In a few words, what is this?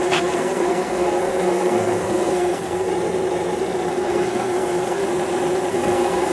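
hum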